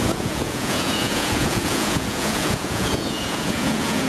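Loud, steady rushing of water around a ride boat in a dark-ride flume, a dense hiss that briefly thins a couple of times.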